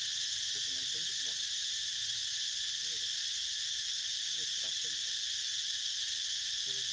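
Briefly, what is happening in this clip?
Steady, dense insect chorus: an unbroken high-pitched drone in several layered bands that does not change. Faint, brief low sounds come and go beneath it.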